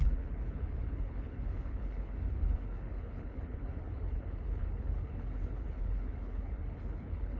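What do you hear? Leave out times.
Steady low road and engine rumble inside a moving car's cabin.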